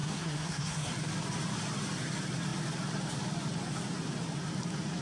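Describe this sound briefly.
Steady background hum and hiss, with a few faint short chirps.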